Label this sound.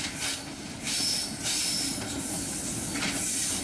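passenger train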